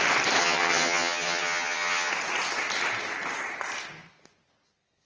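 Audience applauding a performer coming onstage, dying away about four seconds in. A couple of faint clicks follow in the quiet.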